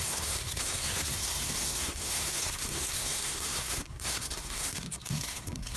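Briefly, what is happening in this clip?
Clear plastic wrapping crinkling as hands work it loose around a baseball.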